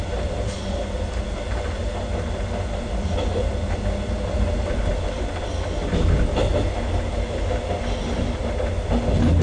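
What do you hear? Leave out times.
Alex regional passenger train running along the track, heard aboard: a steady low rumble of wheels on rails with a faint hum, and a few short knocks.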